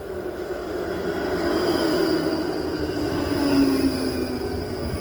Sound effects > Vehicles
Tram sound in Tampere Hervanta Finland
Tram, Transportation, Vehicle